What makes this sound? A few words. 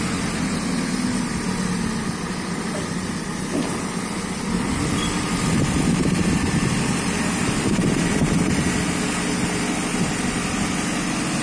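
telehandler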